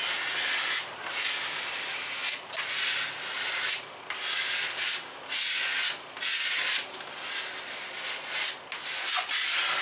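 Small plastic squeegee rubbing over the paper of a wet-applied vinyl decal in a run of short, uneven strokes, pressing the water out from underneath it.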